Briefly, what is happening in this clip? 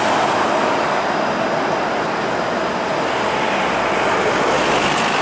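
Downtown street traffic.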